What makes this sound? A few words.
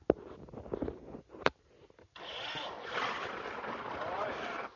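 tractor engine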